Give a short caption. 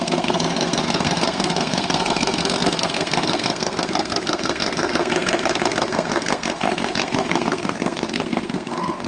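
Formula V air racers' small Volkswagen-based piston engines driving propellers.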